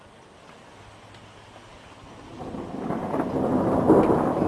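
Thunder rolls in about two and a half seconds in after a quiet start, building to its loudest near the end and still rumbling on.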